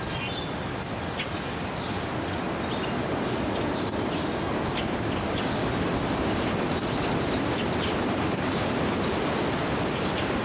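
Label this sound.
songbird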